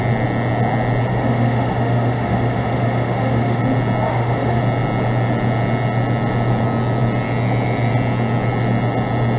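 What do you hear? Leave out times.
Tattoo machine buzzing steadily as the needle works ink into skin.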